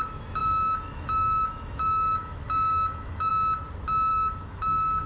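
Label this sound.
backup alarm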